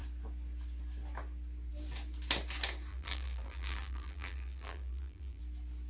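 Paper bills and cash envelopes in a budget binder being handled: scattered soft rustles and light clicks, with one sharper tap a little under two and a half seconds in, over a steady low hum.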